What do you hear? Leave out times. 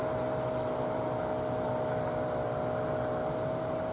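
Insects trilling: a continuous, even, high-pitched drone, with a steady lower hum underneath.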